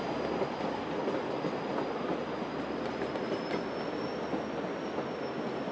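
Passenger train running along the rails with a steady rushing noise of wheels on track and a thin, high-pitched wheel squeal held throughout, rising slightly in pitch. Two faint rail clicks come near the middle and near the end.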